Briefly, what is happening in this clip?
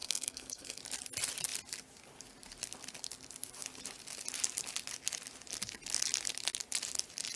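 Clear plastic bag crinkling and being torn open by hand, in irregular bursts of crackling with a few sharp clicks.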